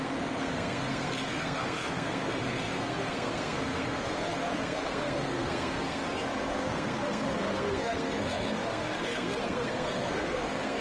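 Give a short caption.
Steady, loud machine-shop noise from running machine tools, with indistinct voices over it.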